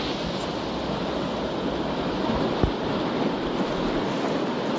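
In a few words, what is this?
ocean waves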